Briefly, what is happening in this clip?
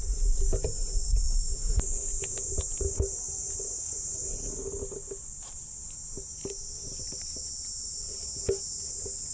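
Steady high-pitched chirring of insects in the grass.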